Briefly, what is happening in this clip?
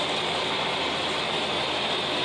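John Deere 4020 tractor's six-cylinder engine running steadily under load, heard from the operator's seat. It is pulling a rotary cutter (brush hog), whose blades and drive add a steady mechanical noise.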